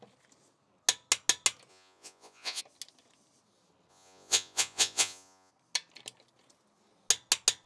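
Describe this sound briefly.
Wrench ratcheting on car wheel bolts as they are tightened.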